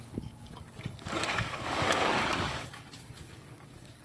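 Handling noise from a handheld phone camera: a few soft knocks, then a swell of rubbing, scraping noise lasting about a second and a half as the phone's microphone brushes against clothing.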